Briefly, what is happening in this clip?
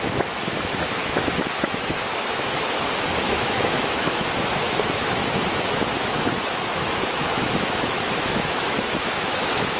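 Ocean surf breaking and washing up on a beach: a steady rushing noise of waves.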